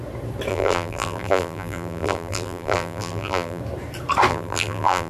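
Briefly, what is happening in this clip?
A person biting and chewing a cherry tomato.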